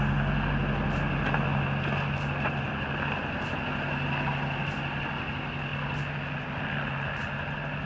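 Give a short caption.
1983 Chevrolet K10 pickup's engine running as the truck drives off slowly on a test drive with its newly installed 700R4 automatic transmission.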